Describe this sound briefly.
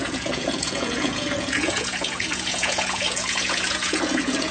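Water pouring from a filter return pipe and splashing steadily into a pond.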